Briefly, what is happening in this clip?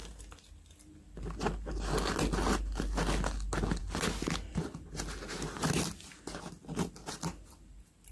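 Packing tape being picked at and torn off a cardboard shipping box, with scraping and crinkling as the flaps are worked open.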